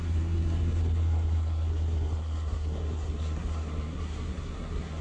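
Camping-car engine running as it drives slowly, heard from inside the cab: a steady low drone whose pitch drops slightly about halfway through.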